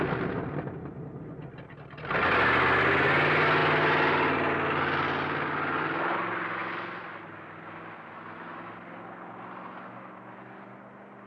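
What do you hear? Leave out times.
A car engine, loud just after starting, settling into a steady idle.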